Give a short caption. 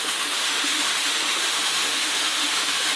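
Small waterfall pouring into a shallow rocky pool: a steady, unbroken rush of splashing water.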